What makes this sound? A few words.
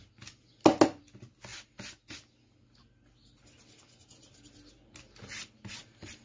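drill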